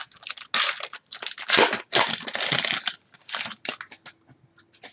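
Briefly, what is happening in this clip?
Plastic wrapping on a sealed box of football trading cards being torn open and crinkled, in bursts of rustling and tearing with a few sharp snaps.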